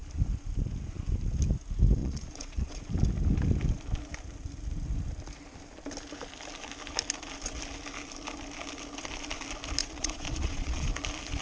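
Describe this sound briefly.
Mountain bike ridden over a rough, dry dirt and grass track: tyre noise and the rattling and clicking of the bike over bumps.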